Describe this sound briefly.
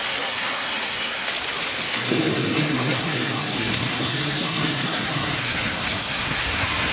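Rain and thunder.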